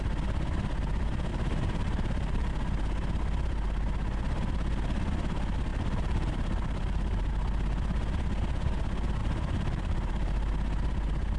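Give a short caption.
Steady, loud wind and road rumble from a moving car.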